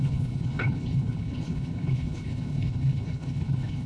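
Steady low indoor hum, with one sharp click a little under a second in and a few faint light ticks.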